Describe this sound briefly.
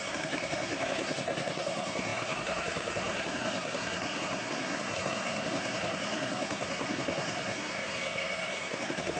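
Electric hand mixer switched on and running steadily, its beaters churning chocolate cake batter in a metal bowl, with a steady high whine over the motor noise.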